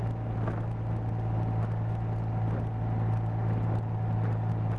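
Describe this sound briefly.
BMW airhead motorcycle's R80 air-cooled boxer twin running on the move. The engine note rises and falls several times in the first part.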